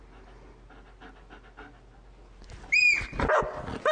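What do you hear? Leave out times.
German Shepherd barking in short runs.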